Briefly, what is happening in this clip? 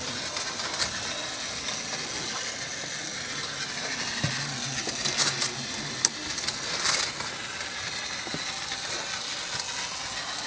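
Plarail battery-powered toy trains running on plastic track: small motors whirring, with irregular clicks and clatter from the wheels and track joints.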